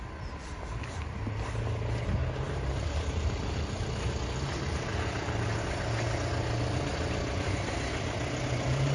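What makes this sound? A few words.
car engine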